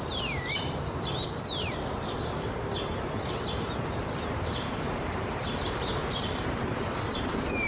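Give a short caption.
Outdoor ambience of small birds chirping over a steady background hiss.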